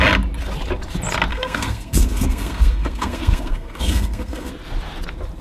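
Golf cart drive belt being worked off its clutch pulley by gloved hands: rubbing and scraping with irregular knocks and clunks.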